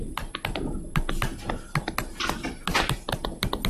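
Stylus tapping and clicking on a tablet screen while drawing short tick marks and numbers by hand: a string of irregular sharp clicks, about three or four a second.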